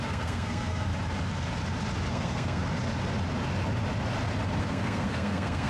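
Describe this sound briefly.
CSX freight train's cars rolling past: a loud, steady noise of steel wheels on rail.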